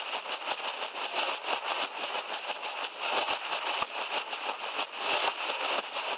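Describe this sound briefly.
Nashik dhol troupe drumming: many large barrel drums beaten together in a fast, dense, unbroken rhythm.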